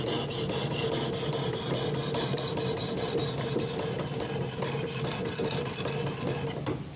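An 800-grit sharpening plate on a Work Sharp Precision Adjust sharpener is stroked quickly and evenly back and forth along a clamped steel knife edge, making a steady scraping rasp while the bevel is refined. The strokes stop about seven seconds in.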